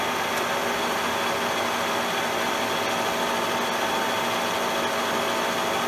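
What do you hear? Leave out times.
Milling machine spindle running a dovetail cutter along a Myford Super 7 lathe saddle, a steady machine hum with a few fixed tones.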